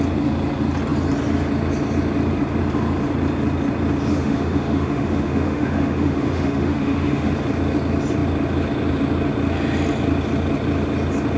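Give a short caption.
Mercedes-Benz Citaro facelift city bus engine idling steadily.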